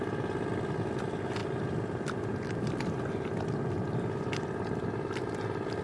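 A steady hum runs throughout, with scattered light clicks and scrapes of hands smoothing wet mud on the ground.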